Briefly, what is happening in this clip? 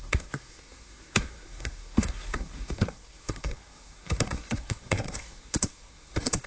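Computer keyboard typing in irregular runs of keystrokes.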